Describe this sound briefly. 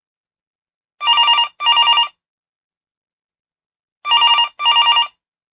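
Telephone ringing in a double-ring pattern: two short rings close together.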